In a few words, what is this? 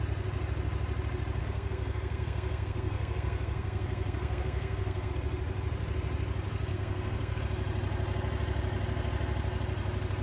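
motorcycle engine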